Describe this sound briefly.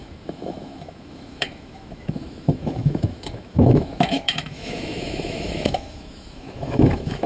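Metal clinks and knocks from a dirt bike wheel and tyre being handled on a wooden table.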